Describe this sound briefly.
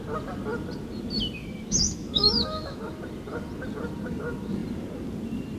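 Wild birds calling.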